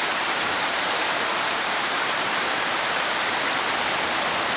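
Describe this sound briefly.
Broad river waterfall and rapids: a loud, steady rush of water.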